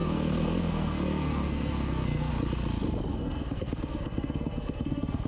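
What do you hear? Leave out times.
Enduro dirt bike's engine running as the bike is ridden over rock.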